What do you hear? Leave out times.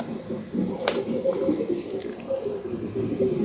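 Pot of water with chunks of meat at a rolling boil, bubbling continuously, with a few sharp clicks of a metal fork against the pot as pieces are lifted out.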